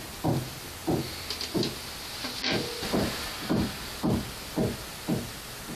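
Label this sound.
earphone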